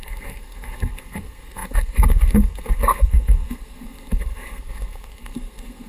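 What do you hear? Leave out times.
Water sloshing and splashing around a GoPro's waterproof housing with the camera at or just under the surface.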